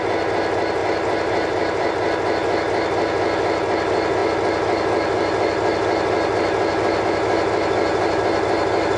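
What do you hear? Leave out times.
Irish Rail class 071 General Motors diesel-electric locomotive, its EMD 645 two-stroke diesel engine idling steadily at the platform.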